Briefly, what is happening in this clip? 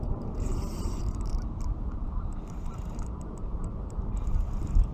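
Close handling noise while a hooked trout is played on a spinning reel.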